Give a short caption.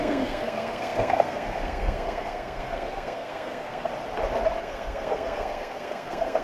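Shallow stream water gurgling over rock in a narrow stone gorge.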